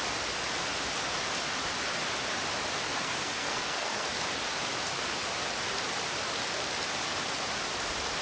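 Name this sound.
rain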